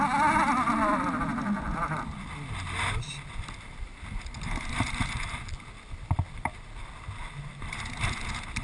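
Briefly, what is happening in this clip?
Water lapping and knocking against an aluminum boat's hull.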